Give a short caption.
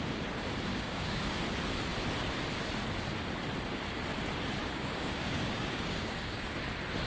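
Steady, loud rush of wind over the microphone of a camera riding on a Skywalker RC plane as it dives, a even hiss with no clear motor tone.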